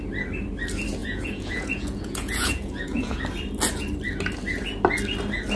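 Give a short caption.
Close-up eating sounds of chicken curry eaten by hand: wet lip smacks, clicks and sucking on a chicken piece, with a few louder slurps.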